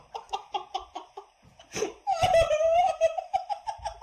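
A man laughing hard, a quick high-pitched ha-ha-ha. It dies down about one and a half seconds in, then breaks out again louder about two seconds in.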